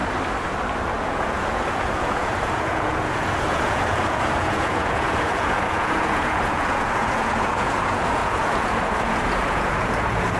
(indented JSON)
{
  "title": "S Gilbert St, Iowa City, IA, USA - Iowa City Street",
  "date": "2022-01-23 21:15:00",
  "description": "Recorded on top of the railroad track above S. Gilbert St. Recorded on H5N Zoom",
  "latitude": "41.65",
  "longitude": "-91.53",
  "altitude": "200",
  "timezone": "America/Chicago"
}